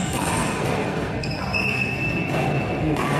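Badminton rally: sharp racket strikes on the shuttlecock, about three seconds apart, with short high squeaks of court shoes on the floor.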